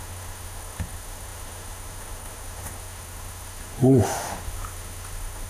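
Steady low hum and hiss of the recording's background with a faint high-pitched whine; a person says "Ooh" about four seconds in.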